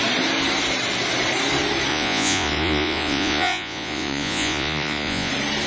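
Cargo truck's engine running with a wavering drone under a steady rush of road noise as it drives on a wet road. A short, sharp loud burst comes about three and a half seconds in, and after it the sound is a little quieter.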